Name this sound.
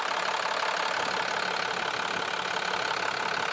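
diesel engine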